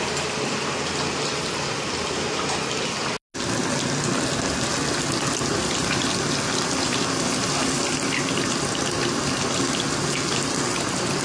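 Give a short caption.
Pieces of masala-coated catla fish frying in oil: a steady sizzle with fine crackling.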